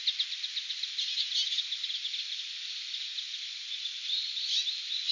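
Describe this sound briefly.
Bramblings calling.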